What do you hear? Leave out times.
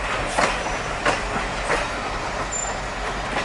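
Passenger railroad coaches rolling past on the track, their wheels and trucks giving a steady run of irregular clicks and clunks.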